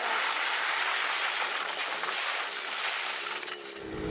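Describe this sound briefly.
Four-stroke racing motorcycles at full race pace: a pack of bikes passes with the engine notes falling away.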